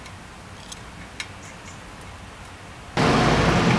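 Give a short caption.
Sharp metal clicks and ticks of an Allen key working a clamp bolt at a bicycle headset.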